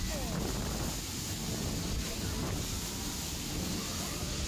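Wind buffeting the microphone in a steady low rumble, with faint distant voices behind it.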